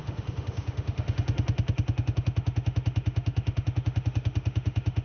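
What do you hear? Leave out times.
Honda CG125's air-cooled single-cylinder four-stroke engine running in neutral, heard through its stock exhaust as a steady train of firing pulses.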